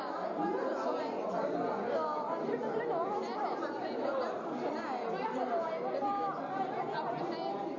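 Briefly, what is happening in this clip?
Several voices talking over one another: continuous chatter with no pause.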